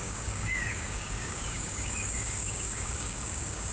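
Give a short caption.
Small birds chirping in short, scattered calls over a steady high-pitched insect trill.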